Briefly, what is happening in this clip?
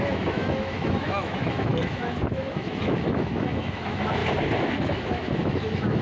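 A passenger train running at speed, heard from inside the carriage through an open window: a steady rumble with the wheels clattering over the rail joints.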